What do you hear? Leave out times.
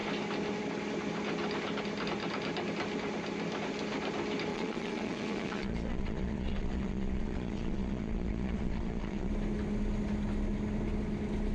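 Fishing boat's engine and hydraulic net hauler running steadily as gear is hauled aboard, a constant low mechanical hum.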